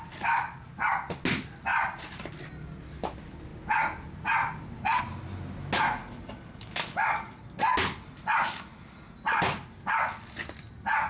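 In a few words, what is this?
dog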